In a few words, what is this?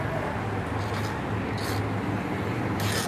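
hand file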